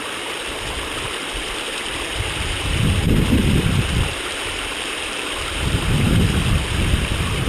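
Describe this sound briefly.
Creek water running steadily over rocks.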